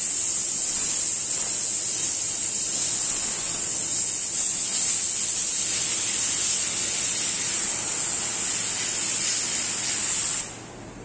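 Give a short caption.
Airbrush spraying paint, a steady high hiss of compressed air through the nozzle.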